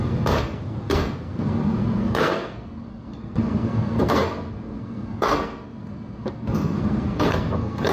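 About seven sharp plastic knocks and pops, irregularly spaced, as the top trim panel of a 2017 Jeep Renegade's liftgate is worked loose from its plastic retainer clips.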